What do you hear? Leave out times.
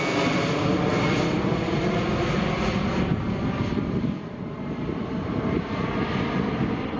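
Jet engines of a Batik Air Airbus A320-family airliner climbing out after takeoff, passing overhead and moving away.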